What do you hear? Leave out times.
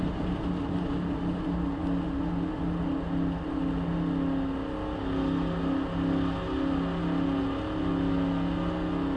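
A stock car's V8 engine running hard at a fairly steady high pitch, with small dips and rises as it laps a banked oval, heard through an onboard camera inside the car.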